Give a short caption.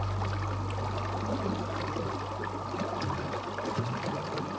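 River water rushing and gurgling around a wading angler.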